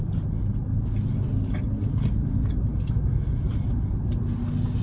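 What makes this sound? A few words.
food wrapper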